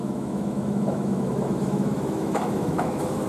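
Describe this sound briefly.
Keihan electric commuter train at a station platform: a steady electrical hum.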